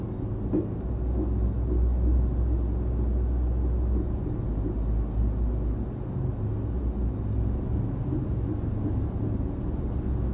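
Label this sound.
rumble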